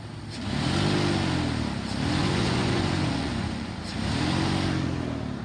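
The 5.9-litre gas V8 of a 2002 Dodge Ram 2500 revved three times from idle, each rev rising and falling back to idle. It revs up nice and idles smooth.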